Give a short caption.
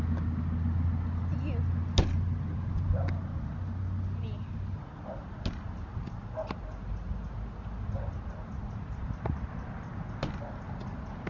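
A baseball repeatedly smacking into leather gloves and hitting a pitch-back rebounder net, as sharp pops at irregular intervals.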